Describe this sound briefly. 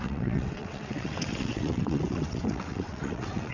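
Wind rumbling on the microphone.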